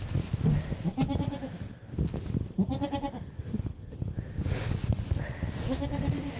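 Alpine goats bleating: three wavering bleats of about half a second each, with short knocks and rustling from movement in the hay between them.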